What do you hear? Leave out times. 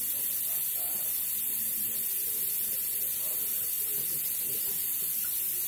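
Steady high-pitched hiss of the recording's background noise.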